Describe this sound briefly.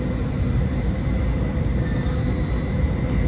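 Caltrain commuter train heard from inside the passenger car as it gets under way: a steady low rumble that grows gradually louder.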